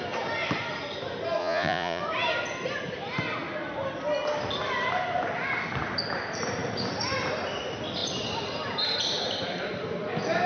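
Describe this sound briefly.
Indoor basketball game: a ball bouncing on the hardwood gym floor amid constant overlapping, indistinct voices of players and spectators, echoing in a large gym.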